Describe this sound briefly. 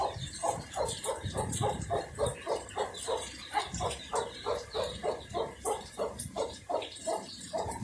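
Hen clucking repeatedly. A few louder calls come first.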